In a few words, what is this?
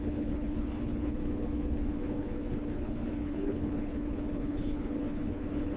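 hum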